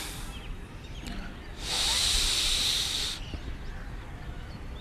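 Two deep, hissing breaths heard close on a clip-on microphone. The first ends about half a second in; the second, a long breath in while stretching upward, starts about two seconds in and lasts about a second and a half.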